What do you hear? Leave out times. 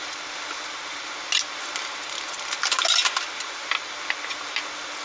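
Silicone spatula stirring stiff cookie dough in a glass bowl, with many quick, irregular clicks and taps of the spatula against the glass.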